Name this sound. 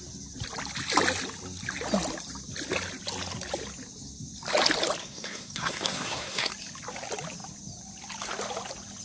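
water splashing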